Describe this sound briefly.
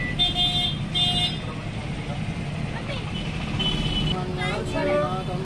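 A small puja hand bell rung in short bursts of several strokes each.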